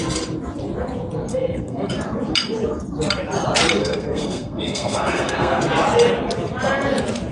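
Indistinct chatter of voices, with cutlery and dishes clinking now and then.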